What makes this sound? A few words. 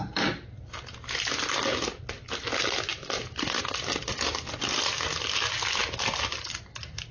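slime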